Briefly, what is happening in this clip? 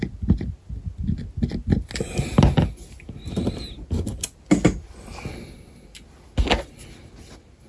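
Close-up handling noises from hands working on a die-cast toy car body: a run of small taps, rubs and scrapes as fingers press plating onto it and a plastic glue bottle is used, with a few louder knocks.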